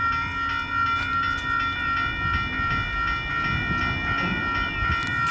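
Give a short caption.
Railroad grade-crossing warning bell ringing steadily, its repeated strikes giving a rapid even pulse.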